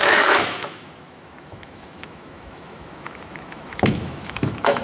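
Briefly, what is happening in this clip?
Cordless impact wrench with a 15 mm socket, loosening the strut-mount nuts on a car's strut tower.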